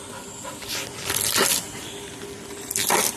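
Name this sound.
dog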